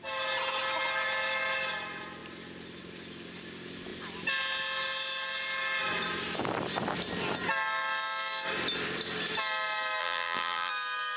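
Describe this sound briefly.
Locomotive air horn sounding several long chord blasts with short gaps between them, over the rumble of a passing train.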